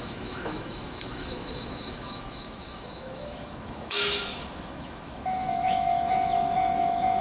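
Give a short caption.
Insects singing.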